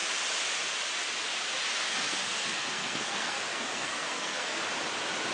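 Steady, even rushing noise with no clear events in it, strongest in the upper range: outdoor background noise.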